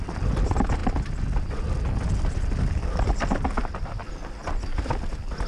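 Mountain bike (Orbea Rallon R5 29er) ridden over rough singletrack: a constant clatter of rapid, irregular knocks and rattles from tyres, chain and frame over rocks and roots, over a steady low rumble of wind on the action-camera microphone.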